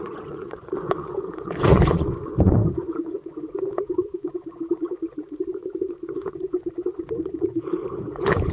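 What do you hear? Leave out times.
Underwater sound from a snorkeler's camera: muffled gurgling and water rushing over the microphone, over a wavering hum, with several louder whooshes.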